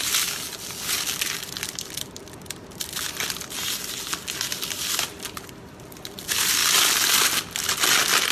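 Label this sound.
plastic wrap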